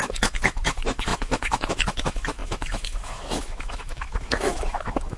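Close-miked wet eating sounds: lips smacking and sucking on a sauce-covered piece of meat, a fast, irregular run of sticky clicks.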